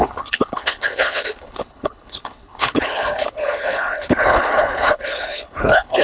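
Gloved hands tearing braised meat from a sheep's head in several noisy pulls, then a loud breathy bite as the meat goes into the mouth near the end.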